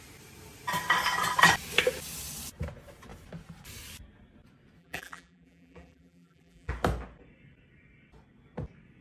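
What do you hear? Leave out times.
A string of separate household knocks and clunks.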